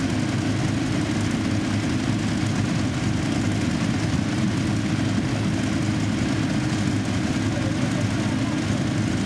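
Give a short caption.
A crowd of sports motorcycles idling together, a steady mixed engine sound with no single bike revving or standing out.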